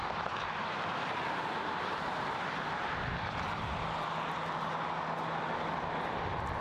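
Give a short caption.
Steady rushing noise of passing motor traffic.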